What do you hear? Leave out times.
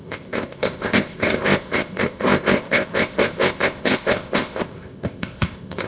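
Old hand-operated flour sifter being worked to push powdered sugar through its mesh.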